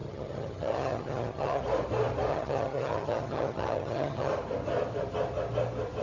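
Paintbrush scrubbing fabric paint onto cloth in quick back-and-forth strokes, about three a second, starting about half a second in; faint.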